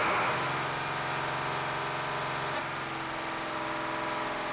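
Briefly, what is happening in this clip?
DAF truck diesel engine running steadily at high revs on a test bench, called out as 2400 rpm at full load.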